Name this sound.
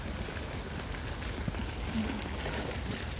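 wind and fountain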